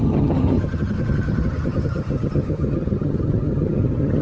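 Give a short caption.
Motorcycle engine running under way.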